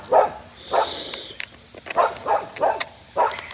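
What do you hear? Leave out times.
A dog barking repeatedly in quick runs of several short barks.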